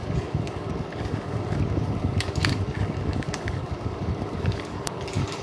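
Steady fan running with a low rumbling hum, and a few light clicks and rustles as a packet of grated Parmesan cheese is shaken over the pan.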